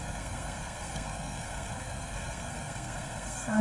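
Steady background hiss and hum of a voice recording, with no distinct events, until a woman's voice starts speaking near the end.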